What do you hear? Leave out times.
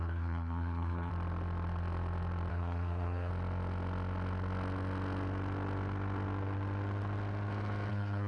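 Racing motorcycle engine heard from an onboard camera, running hard at high revs.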